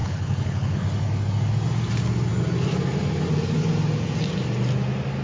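A motor vehicle engine running steadily, its low hum rising slightly in pitch through the middle.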